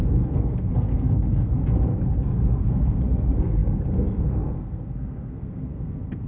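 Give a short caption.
Car interior road noise: the engine and tyres of a moving car heard from inside the cabin.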